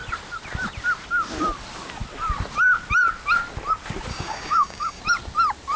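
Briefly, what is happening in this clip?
Young puppies whimpering.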